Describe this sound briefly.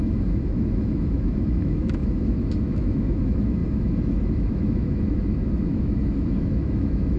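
Steady cabin noise inside an Airbus A320 in flight on its descent: a constant low rumble of engines and airflow with a faint steady whine.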